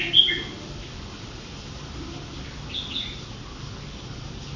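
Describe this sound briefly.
A small bird chirping in quick runs of short high notes.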